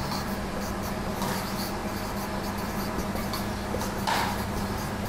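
Marker pen writing on a whiteboard: faint short strokes, with one louder stroke about four seconds in.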